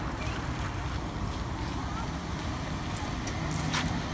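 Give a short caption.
Wind buffeting a phone microphone outdoors: a steady, rumbling hiss with no clear event in it.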